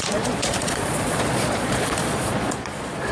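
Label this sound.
undergrowth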